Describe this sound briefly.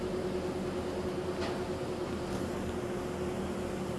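Steady machine hum holding one constant low tone, with a couple of faint clicks.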